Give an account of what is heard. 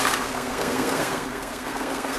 Soundscapes > Nature
A recording of me wading through water in a small tunnel.
ambience, field, flowing, Re, recording, wading, water